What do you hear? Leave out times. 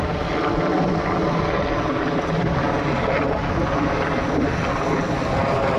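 Sikorsky SH-60 Seahawk helicopter flying low overhead, its main rotor and twin turboshaft engines making a steady, unbroken sound.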